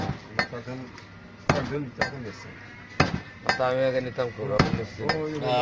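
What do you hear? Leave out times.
Heavy butcher's cleaver chopping beef on a wooden chopping block: about seven sharp chops at irregular intervals.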